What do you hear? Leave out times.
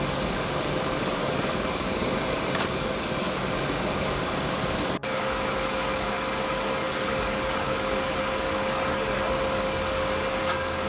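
Steady whir of running machinery with several high whining tones held constant.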